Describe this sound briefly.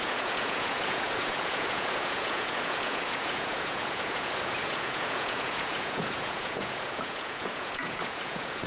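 Shallow stream running over rocks, a steady rush of water.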